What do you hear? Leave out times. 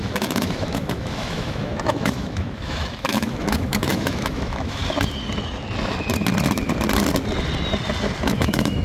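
Fireworks display: a dense, continuous run of aerial shell bangs and crackling bursts, many in quick succession. Late on, a faint high whistling tone slides downward.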